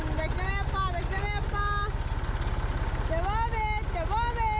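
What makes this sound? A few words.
tractor engine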